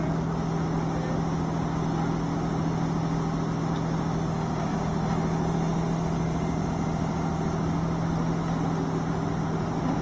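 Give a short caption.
A vehicle engine idling steadily, a constant low hum with no change in speed.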